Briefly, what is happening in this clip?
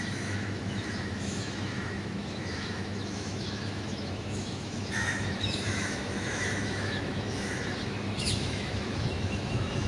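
Birds calling on and off in short repeated calls, over a steady low background hum.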